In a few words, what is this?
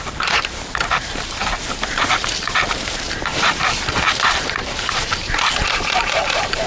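footsteps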